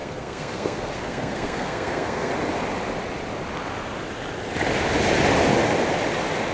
Waves and tides, Small beach
Zoom H6 + Rode NT4